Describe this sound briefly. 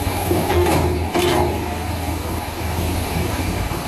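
Hyundai dump truck's diesel engine running steadily while its hydraulic hoist raises the tipper bed to dump a load of soil. A few sharp knocks break through.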